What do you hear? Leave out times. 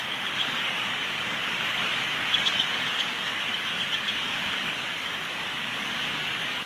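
Bald eagle calling.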